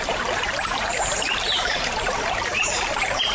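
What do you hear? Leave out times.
Running water trickling steadily with small birds chirping over it.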